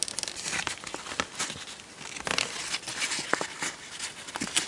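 Printer paper crinkling and rustling in a run of irregular small crackles as fingers pinch and push creased pleats into a many-layered origami model.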